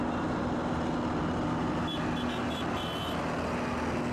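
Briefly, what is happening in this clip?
Diesel engines of a convoy of farm tractors driving past, running steadily, with short high horn toots several times.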